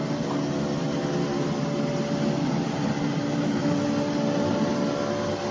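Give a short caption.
Small gasoline mini tiller (cultivator) engine running steadily as its tines churn a loose sand-and-cement floor mix. The sound breaks off and jumps abruptly a few times.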